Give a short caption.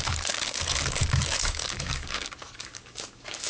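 Plastic packaging crinkling and rustling as art supplies (a clear bag of small plastic lidded containers, a boxed marker set and a watercolour paint set) are picked up and cleared off a table, with a few light clicks and knocks.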